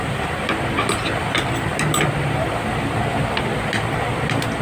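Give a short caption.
A metal fork clinking and scraping against a plate while twirling carbonara.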